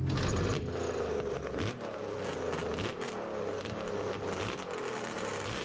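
Two-stroke triple-pipe snowmobile drag-racing engine running at standstill, its pitch wavering up and down as the throttle is blipped. A steady low hum drops away about half a second in.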